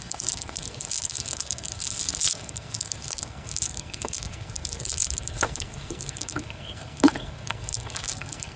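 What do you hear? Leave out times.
A wet cast net being pulled and picked over by hand on dry, crumbly earth: a dense, irregular crackling and rustling of sharp clicks.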